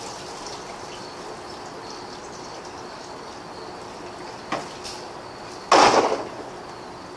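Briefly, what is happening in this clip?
Water splashing in an above-ground pool as a person moves about in it.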